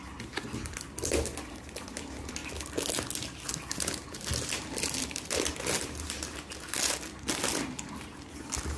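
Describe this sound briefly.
Clear plastic shrink-wrap being torn open and peeled off a Blu-ray box, crinkling in irregular bursts.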